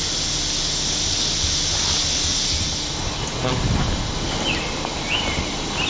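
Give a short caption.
Summer insect chorus: a steady high-pitched buzz.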